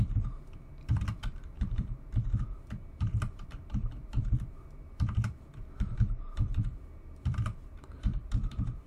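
Typing on a computer keyboard: irregular keystrokes, some in quick runs, with short pauses between.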